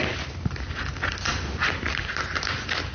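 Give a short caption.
A sequinned wallet being opened.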